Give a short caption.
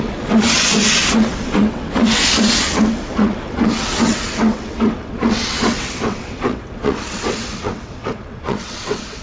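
Steam locomotive pulling away under power.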